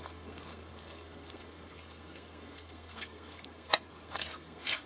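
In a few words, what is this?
knife scraping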